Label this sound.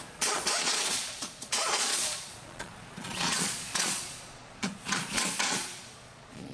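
impact wrench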